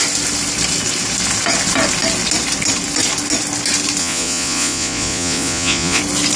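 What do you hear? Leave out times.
An egg frying with sliced onions in a non-stick frying pan, sizzling steadily, while a silicone spatula scrapes and taps against the pan as it breaks up and stirs the egg.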